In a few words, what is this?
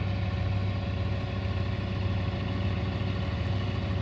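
diesel train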